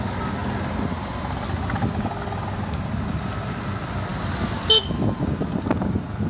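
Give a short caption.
Street traffic: vehicle engines and road rumble, with short car-horn toots.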